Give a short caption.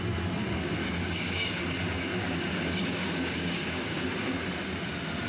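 Flåm Railway passenger carriages rolling past close by, their steel wheels running on the rails with a loud, steady rumble.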